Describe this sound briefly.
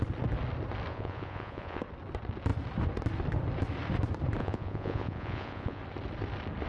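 Fireworks going off: a dense, unbroken run of sharp bangs and crackles with deeper booms among them.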